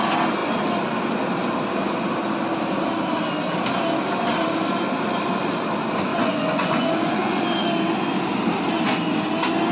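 JCB backhoe loader's diesel engine running steadily under load while digging, with a wavering hydraulic whine and a few sharp knocks from the bucket and arm.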